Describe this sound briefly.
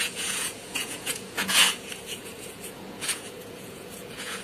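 Dry breadcrumbs rustling and crunching in a plastic tray as egg-coated prawns are pressed and rolled in them.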